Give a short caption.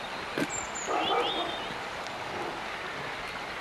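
A dog barking.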